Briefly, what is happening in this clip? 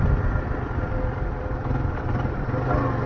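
Motorcycle engine under way, pulling up through the gears.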